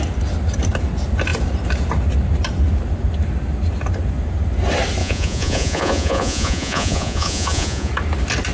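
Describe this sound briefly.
Scattered light clicks and clinks of hand tools at work in an engine bay, as a mechanic works on bolts with a T30 Torx bit.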